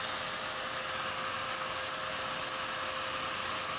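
Steady whir of a Festool Domino joiner running with its dust extraction hose attached, at low level with no change in pitch, and one sharp click about three and a half seconds in as the tool meets the workpiece.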